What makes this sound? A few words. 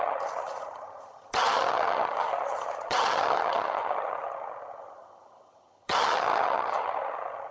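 gunshot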